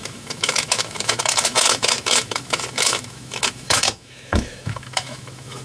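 A plastic 3x3 Rubik's cube being turned fast by hand, a rapid irregular run of clicking turns through the final step of a speedsolve. About four seconds in, the loudest click comes as the hands slap down on a StackMat timer to stop it, followed by a dull thud.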